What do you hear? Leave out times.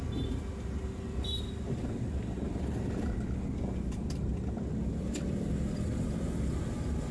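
Car driving on city roads: a steady low rumble of engine and tyres, with a few faint clicks now and then.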